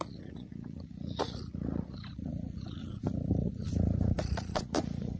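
Domestic cat purring up close in a steady low rumble, with scattered clicks and rustles from fur brushing against the microphone, most of them between about three and a half and four and a half seconds in.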